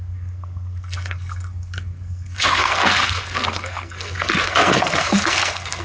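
A hooked gar thrashing at the water's surface, splashing hard and in uneven bursts for about three and a half seconds, starting about two and a half seconds in.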